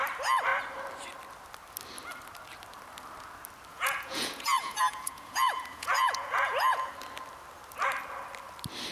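Border collie barking in short, high, yipping barks: two near the start, then a run of several more from about halfway through.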